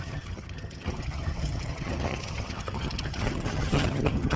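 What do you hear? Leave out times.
Enduro motorcycle rolling down a steep, rocky slope: loose stones and gravel crunch and rattle under the tyres and the bike clatters over the rough ground, with wind rumbling on the helmet-camera microphone.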